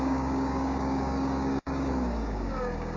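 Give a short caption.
1981 Kubota B7100 HST tractor's three-cylinder diesel engine running steadily.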